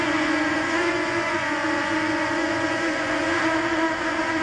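An Eachine Tyro 129 FPV quadcopter's motors and propellers buzzing in flight, a steady whine whose pitch wavers slightly up and down with the throttle.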